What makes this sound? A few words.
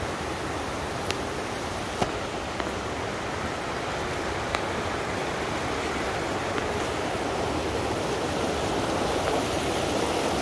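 stream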